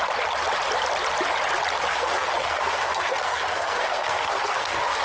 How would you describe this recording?
Flow sound, birds sound, Zoom H2n MS+XY